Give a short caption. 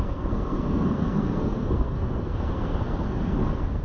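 Wind rushing over a GoPro's microphone on a moving KTM Duke motorcycle, with the engine running underneath and a faint steady whine.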